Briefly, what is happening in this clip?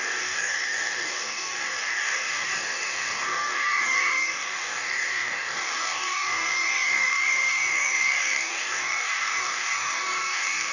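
Bosch angle grinder's cut-off disc cutting into the metal of a 3-inch vise, fed by a CNC router under running water. It runs with a high whine.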